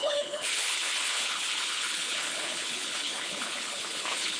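A few bird chirps, then a steady hiss comes in abruptly less than a second in and carries on unchanged.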